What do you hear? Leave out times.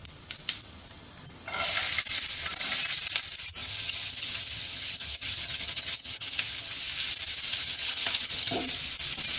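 Hot oil in a frying pan with a few sharp pops and crackles, typical of whole spices spluttering.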